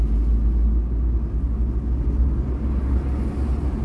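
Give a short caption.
Moving car.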